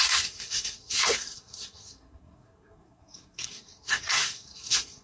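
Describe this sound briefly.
Long-handled bypass loppers cutting through dry rose canes: a series of sharp snips, about eight in all, with dry branches and leaves rustling between the cuts.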